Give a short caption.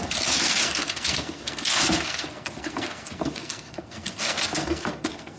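Wrapping paper being torn and rustled off a cardboard gift box, in several short bursts with pauses between.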